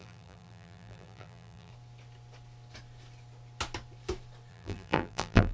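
A steady low hum, then from about four seconds in a run of sharp knocks and clacks, louder near the end, as the wooden and plastic pieces of a flat-pack chair frame are handled and fitted together.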